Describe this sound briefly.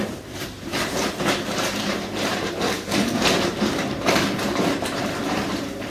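Ipso WE165 commercial front-loading washer tumbling a load of bed linen: a steady motor hum with irregular knocks running through it.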